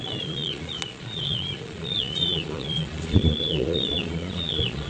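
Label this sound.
bird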